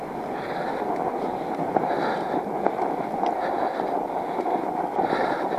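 Northrock XC00 fat-tire bike riding through fresh snow: a steady noise from the wide tyres rolling and crunching in the snow, swelling about every second and a half, with a few sharp clicks.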